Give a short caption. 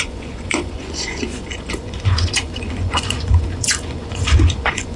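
Close-miked chewing and biting of fast-food fries and chicken nuggets: irregular crunches and sharp mouth clicks, with a few dull low thumps.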